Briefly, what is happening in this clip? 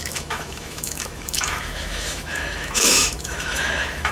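A person faintly chewing seasoned fried chicken.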